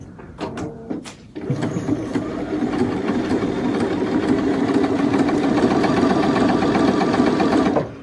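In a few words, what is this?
sewing machine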